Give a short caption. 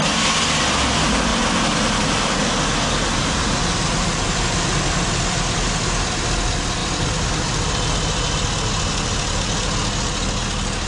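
2017 GMC Savana box truck engine running steadily at idle.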